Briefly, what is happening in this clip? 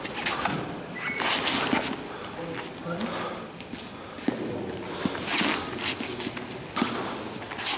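Sneakers scuffing and squeaking on a sports hall floor as a man steps forward and back through a footwork drill, with a run of short sharp scuffs.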